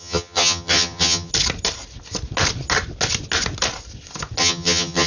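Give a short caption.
A deck of oracle cards shuffled by hand.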